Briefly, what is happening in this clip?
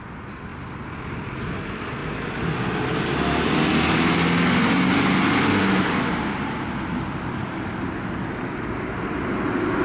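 A fire-brigade command van drives past on an emergency run.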